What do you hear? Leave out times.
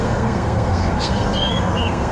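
Outdoor background of a steady low rumble with a pulsing hum, over which a few faint, short, high bird chirps come now and then, often in pairs.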